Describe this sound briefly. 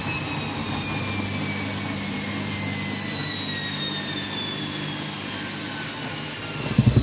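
Front-loading washing machine, loaded with a bath mat, in its final spin.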